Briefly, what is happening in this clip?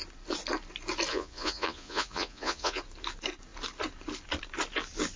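Close-up eating sounds: crunchy bites and wet chewing of Burger King fast food, including bites into a wrapped burger, in dense runs with a few short pauses.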